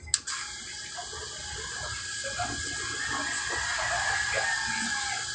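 A sharp click, then a small electric booster water pump running with water rushing through it: a steady hiss with a thin, steady whine.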